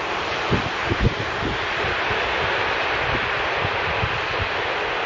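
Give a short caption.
Electric freight train of hopper wagons rolling past, hauled by an SNCF BB 27000-series locomotive. The rolling noise of wheels on rail builds, is loudest mid-way as the wagons go by close.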